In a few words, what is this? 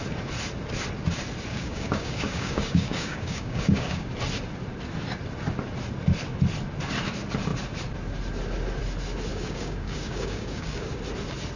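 bandsaw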